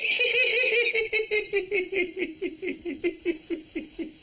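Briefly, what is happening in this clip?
A man laughing.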